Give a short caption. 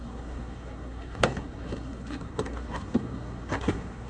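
Irregular plastic clicks and small metal taps as a LiftMaster 888LM keypad's housing is pressed back onto its wall mount and screwed in with a screwdriver.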